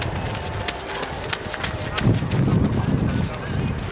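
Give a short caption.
Runners' footsteps passing close by as a group of race runners goes past, heard as a scatter of short quick steps. Wind buffets the microphone in gusts, and indistinct voices sound in the background.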